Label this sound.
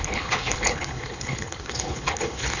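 clicks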